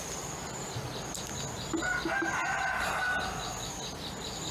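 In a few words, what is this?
rooster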